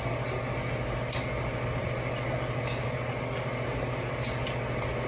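Eating sounds from handling and biting sauce-covered chicken wings by hand: a few sharp clicks, one about a second in and a close pair a few seconds later, over a steady low hum.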